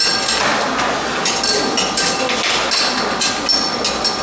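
Kitchen utensils and dishes clinking and knocking during food preparation: an irregular string of sharp clinks, several ringing briefly.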